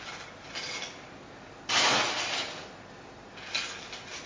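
Ice cubes being put into a glass cocktail shaker over muddled mint and lime: a few light clinks and knocks, with one louder rattling clatter about two seconds in.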